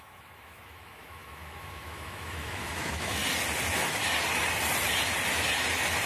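High-speed electric train approaching and passing at speed: a rushing of wheels on rail and displaced air that grows louder over the first three seconds, then holds steady as the carriages sweep by.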